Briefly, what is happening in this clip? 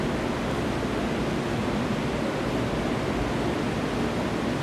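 Steady, even rushing of running water, unchanging in level; no chewing stands out above it.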